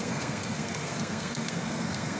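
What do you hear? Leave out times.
Hot air balloon propane burner firing in one steady blast, a low rushing roar with hiss, into a burning pile of wooden pallets. Scattered sharp crackles come from the fire.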